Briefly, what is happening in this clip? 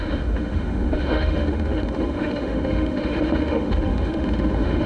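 Wind noise buffeting a handlebar-mounted camera.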